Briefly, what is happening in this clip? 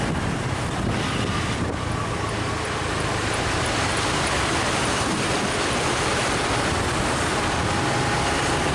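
Steady noise of riding a motorbike through city traffic: the bike's engine running under a continuous rush of road and air noise, with car traffic around it.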